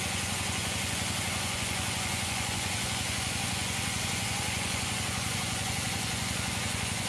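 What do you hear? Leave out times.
Band sawmill running steadily, its vertical blade ripping lengthwise through a long wooden beam, a dense hiss over the constant hum of the mill's drive.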